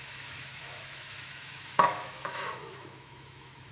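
Sponge gourd and onions sizzling gently in a frying pan. About two seconds in, a steel plate set over the pan as a lid lands with a metallic clank and a short ring, then a lighter knock as it settles.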